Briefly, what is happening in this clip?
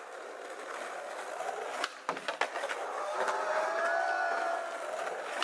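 Skateboard wheels rolling on concrete, with the sharp cracks of tail pops and landings in three pairs.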